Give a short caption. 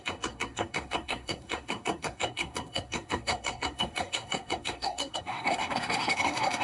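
Slag being scraped off a fresh stick-weld bead with a hand tool.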